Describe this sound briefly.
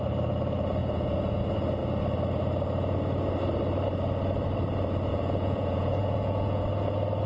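2012 Harley-Davidson Fat Boy Lo's V-twin engine running steadily while the motorcycle rides along, at an even level with no changes in revs.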